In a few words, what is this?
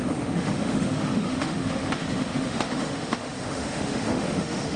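steam train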